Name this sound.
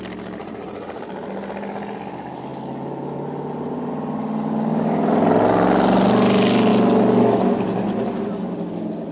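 race car engine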